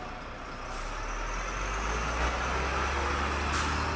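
A bus's engine running, its rumble swelling over the first second and then holding steady, with a short hiss near the end.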